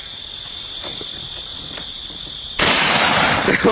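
A single pump-action shotgun blast about three quarters of the way in, sudden and loud with a short noisy tail, followed by laughter. A steady high-pitched insect trill runs underneath.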